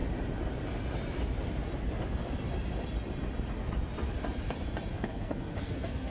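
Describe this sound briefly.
Freight train cars rolling steadily past, steel wheels running on the rails as tank cars, covered hoppers and boxcars go by.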